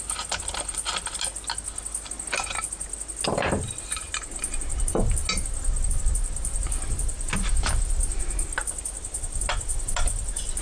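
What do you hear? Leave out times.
Scattered clicks and knocks of small metal parts and hand tools being handled and set down on a tabletop while a chainsaw is taken apart.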